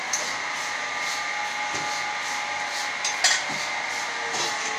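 Insert moulding machine running with a steady mechanical hum and a faint regular pulsing about twice a second. One sharp metallic clack about three and a half seconds in, with a few lighter knocks around it.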